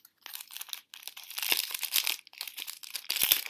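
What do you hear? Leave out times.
Wrapper of a 2013 Topps Mini baseball card pack being torn open and crinkled in the hands.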